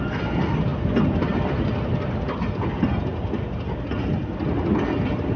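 Passenger train coaches rolling past at close range: a steady rumble of wheels on rails with clattering from the running gear.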